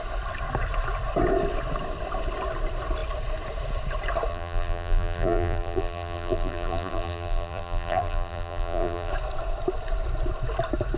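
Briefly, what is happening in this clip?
Underwater ambience: steady water noise with a constant faint hum under it and scattered clicks and gurgles.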